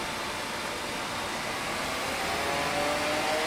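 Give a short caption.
A VW Golf GTI Mk8's 2.0-litre turbocharged four-cylinder engine pulling hard under load on a chassis dyno.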